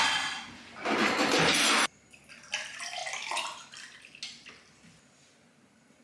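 Water running from a kitchen tap into a stainless steel sink, cutting off abruptly about two seconds in. Then water is poured from a large plastic bottle into a glass, more quietly, for about a second.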